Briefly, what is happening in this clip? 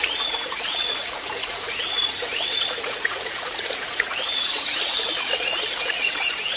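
Steady trickle of running water, with light splashing in a plastic tub of water and short high chirps now and then.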